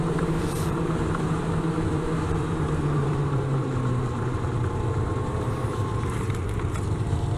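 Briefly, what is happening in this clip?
Snowmobile engine heard from the rider's seat, running steadily at cruising speed.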